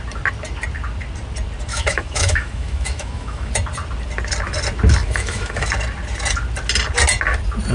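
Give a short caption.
Sparse small metallic clicks and clinks as wire fan clips are hooked onto the fins of a CPU tower cooler's heatsink.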